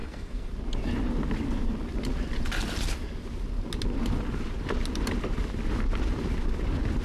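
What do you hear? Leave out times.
Mountain bike rolling fast down dry dirt singletrack: knobby tyres on dirt and leaf litter over a low rumble.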